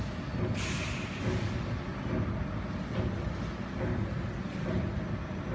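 Steady low hum of a laser welding machine and its water chiller running, with a soft hiss about a second in and another near the end.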